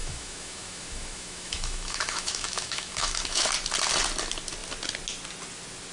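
A foil trading-card pack being torn open and its wrapper crinkled: a run of crackling from about two seconds in, loudest a little before the four-second mark, dying away before the end.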